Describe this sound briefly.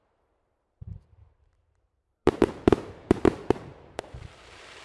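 Aerial fireworks bursting overhead. A few scattered bangs come first.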